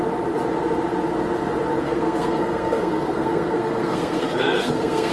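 A steady machine hum with a few light clicks and rattles as a circular saw is handled and its blade depth is set, with a brief scraping rustle about four and a half seconds in.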